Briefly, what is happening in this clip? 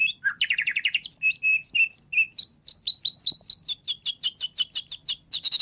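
White-rumped shama (murai batu) singing. It runs through varied gliding whistled phrases.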